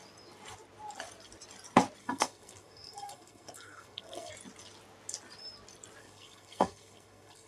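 Metal spoon and wire whisk stirring thick wheat-flour dosa batter in a glass bowl, with faint stirring sounds and sharp clicks of the utensil knocking the glass: three about two seconds in and one near seven seconds.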